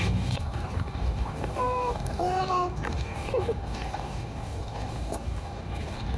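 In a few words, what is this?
outdoor ambience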